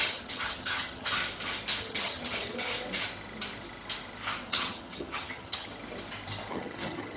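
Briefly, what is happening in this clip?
An apple being peeled with a hand peeler.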